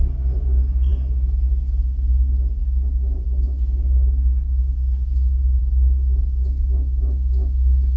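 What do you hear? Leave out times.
Steady low rumble inside a moving gondola cabin as it travels along the cable.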